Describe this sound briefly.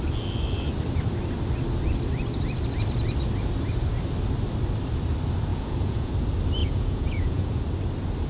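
Birds chirping over a steady low rumble of outdoor ambience.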